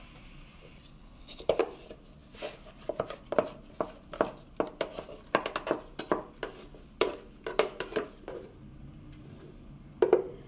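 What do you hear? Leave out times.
A plastic container clinking and knocking against a stainless steel mixing bowl on a kitchen scale: a quick run of light knocks.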